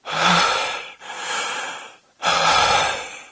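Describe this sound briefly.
A person breathing audibly in and out.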